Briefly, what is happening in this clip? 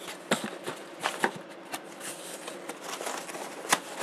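A cardboard box of paper-taped quarter-watt resistor strips being handled and moved.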